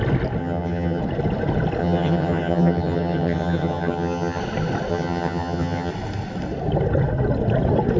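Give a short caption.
Underwater bubbling and gurgling from scuba divers' regulator exhaust bubbles.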